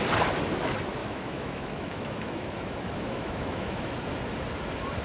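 Ocean surf on a beach: a wave breaks about half a second in, then a steady wash of water.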